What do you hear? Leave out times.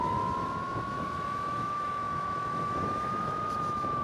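Bixler 3 RC plane's brushless electric motor and pusher propeller whining in flight.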